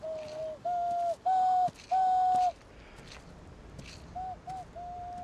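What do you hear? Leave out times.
Hand whistle blown through cupped hands: a run of hollow hooting notes like a dove's coo, some short and gliding, some held.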